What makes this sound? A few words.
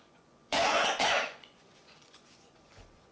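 cough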